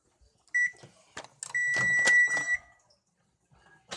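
Microwave oven's hum cuts off, then it beeps: one short beep about a second in, then a longer beep lasting about a second, with a few clicks and knocks of the door and bowl being handled.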